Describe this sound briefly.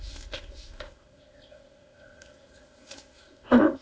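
Soup being ladled from a large cooking pot into an enamel bowl: broth dripping and splashing, with short clicks and knocks, over a low steady hum.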